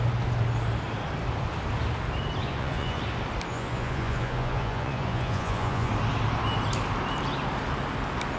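Steady rush of a shallow river running over rocks, with a low hum underneath that comes and goes in strength. A few short high chirps and a few faint ticks sit on top.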